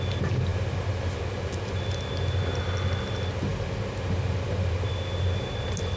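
Steady low rumble of a car's engine and tyres on a snowy road, heard from inside the cabin. A faint thin high tone comes and goes a couple of times.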